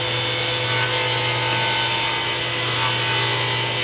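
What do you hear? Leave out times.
Power saw running steadily while ripping wide boards lengthwise into narrower strips: a continuous whirring hiss over a low hum.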